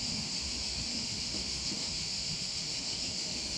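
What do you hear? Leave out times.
Steady high-pitched buzzing of a cicada chorus, with three short clusters of small bird chirps and a low wind rumble on the microphone underneath.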